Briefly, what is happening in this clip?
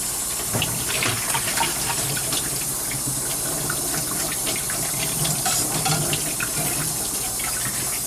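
Water running from a kitchen tap into a sink while dishes are washed, with small clicks of handling throughout.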